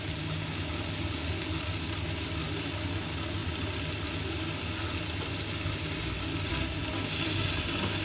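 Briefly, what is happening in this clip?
Mizuna, carrot and onion sizzling in a nonstick frying pan as they are stir-fried and turned with chopsticks.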